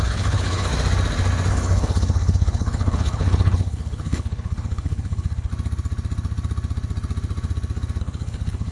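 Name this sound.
motorcycle engine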